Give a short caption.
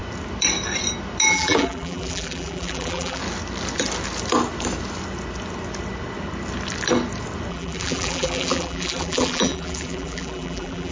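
A fork clinking and scraping against a ceramic bowl while mixing sauce-coated instant noodles.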